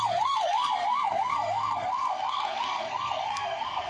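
Emergency vehicle siren wailing in a fast up-and-down yelp, about four sweeps a second, loud and close.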